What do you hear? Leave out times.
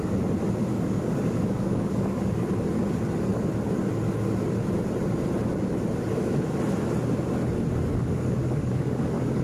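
Running noise of a moving diesel passenger train heard from an open window: a steady engine drone over rumble and rushing air.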